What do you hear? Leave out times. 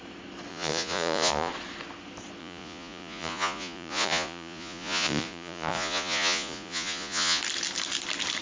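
A trading-card box being opened by hand and its wrapped packs handled: irregular crinkling and crackling of pack wrappers with cardboard scrapes, clicks and a few louder bumps, over a faint steady hum.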